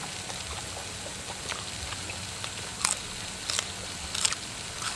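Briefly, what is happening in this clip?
Meat sizzling on a charcoal-heated mukata grill pan.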